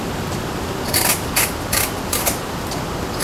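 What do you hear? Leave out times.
A red-skinned potato being peeled by hand: a quick, irregular series of short scraping strokes of the blade across the skin.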